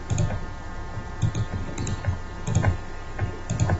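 Computer mouse button clicking about five times at an uneven pace, each click a sharp tick, some doubled as press and release, with a soft low thump. The clicks are the points being set for dimensions in CAD software.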